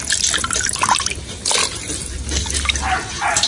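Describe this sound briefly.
Water splashing and sloshing in a basin as a hand scrubs and turns over pieces of goat skin, foot and tripe, washing them.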